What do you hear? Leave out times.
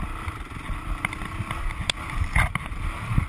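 Dirt bike engine running at low revs on a rocky trail.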